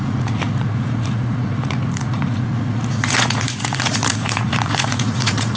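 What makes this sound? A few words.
snack wrapper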